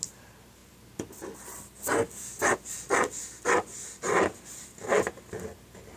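Pen writing on paper: a faint run of short scratching strokes, nearly two a second, starting about one and a half seconds in.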